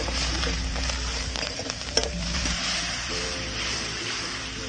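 Masala frying in oil in a metal kadai, with a steady sizzle. A metal spatula scrapes and clicks against the pan, sharply just after the start and several times around two seconds in.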